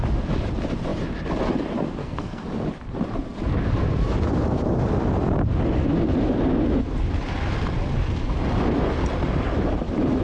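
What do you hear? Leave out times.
Wind rushing over the microphone of a camera riding down a slope on a snowboarder, mixed with the snowboard's edges scraping and hissing over cut-up, tracked snow through the turns.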